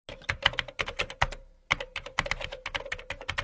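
Computer keyboard typing: quick key clicks, several a second, with a short break about one and a half seconds in.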